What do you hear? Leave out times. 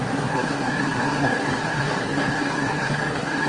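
Milling machine cutting a keyway slot in a steel shaft with an end mill: the spindle and its drive run with a steady whine and hum over the noise of the cut.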